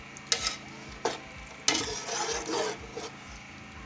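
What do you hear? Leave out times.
A metal spoon stirring, scraping and clinking in a cooking pot as stock and pieces of goat meat are added to melted ogbono, with wet, splashy sounds.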